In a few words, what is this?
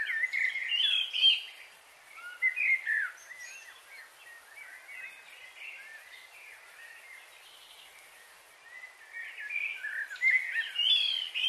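bird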